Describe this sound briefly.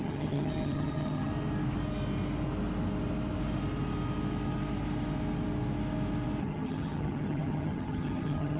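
ASV RT-40 compact track loader's diesel engine running steadily, heard from the operator's seat in the cab while the machine grades sand.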